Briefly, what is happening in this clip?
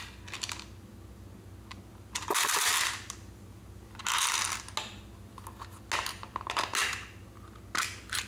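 Small plastic cases clicking, and plastic beads and sprinkles poured into a glass dish of slime, rattling in several short pours.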